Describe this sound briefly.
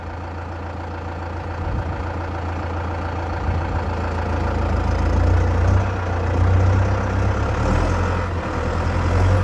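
Valtra M120 tractor's diesel engine idling steadily.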